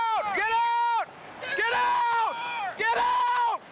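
A man screaming in four long, high-pitched yells, each held for under a second, with a steady rushing noise in the short gaps between them.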